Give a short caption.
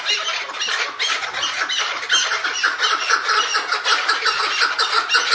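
Chukar partridges giving their continuous rapid chattering call, the low busy chatter known as hıngırma.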